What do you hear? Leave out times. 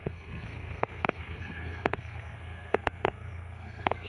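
Outdoor ambience of insects calling in a steady, rapid high-pitched pulsing.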